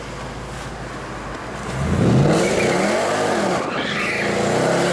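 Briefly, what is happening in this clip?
Car engine revving hard under acceleration, heard from inside the cabin.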